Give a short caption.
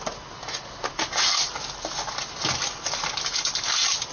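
Bowman baseball trading cards and their packs being handled: irregular clicks, snaps and rustles as cards are slid and flipped, with a few sharper snaps.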